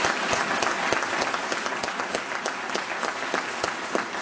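Audience applauding, many hands clapping together; the applause eases off slightly toward the end.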